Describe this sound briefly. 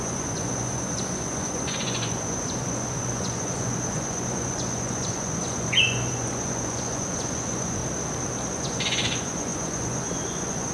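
Steady high-pitched insect drone.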